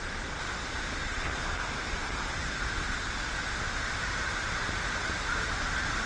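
Steady rushing roar of a tall waterfall and the white water below it, with wind buffeting the microphone.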